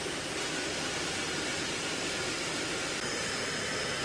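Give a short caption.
Nimrod maritime patrol aircraft's Rolls-Royce Spey turbofan engines running on the ground, a steady loud jet noise with a high whine.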